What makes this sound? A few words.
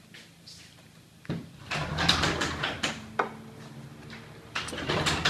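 scraping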